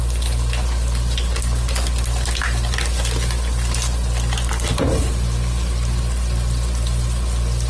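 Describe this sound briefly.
Sliced onions and butter sizzling in a pot, with scattered crackles and pops over a steady low hum.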